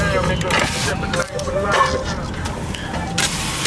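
Low, steady engine and road rumble inside a moving car's cabin, with people's voices over it in the first half and a brief hiss of rushing air near the end.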